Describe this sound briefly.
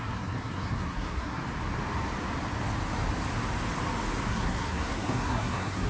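City street traffic.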